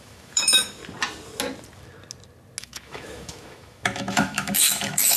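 A few light metallic clinks of tools, then, from about three and a half seconds in, a 1/4-inch drive ratchet clicking in quick strokes, about three a second, running a bolt up into the umbrella tool changer plate.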